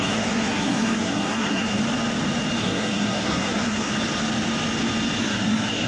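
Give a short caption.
Large aircraft's engines running loud and steady, with several high whining tones over the noise.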